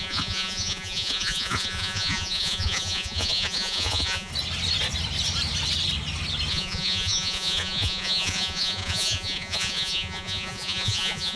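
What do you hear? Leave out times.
Many small birds chirping in a steady, continuous chatter, over a low steady hum.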